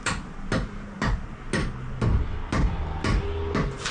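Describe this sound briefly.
Rubber mallet tapping a metal cabinet handle, its glued pointed screws, into drilled holes in a wooden pull-out board.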